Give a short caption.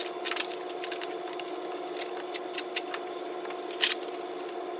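Cardboard shipping box being opened by hand: tape being cut and the flaps and packing handled, giving scattered clicks, scrapes and crinkles over a steady hum.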